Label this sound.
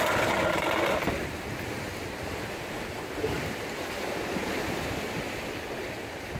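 sea waves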